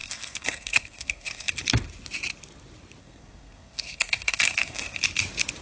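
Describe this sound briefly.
A hand-held quarter being rubbed with an abrasive by hand, smoothing the rough edge left where its centre was punched out: quick rasping strokes of abrasive on metal in three spells, with short pauses between.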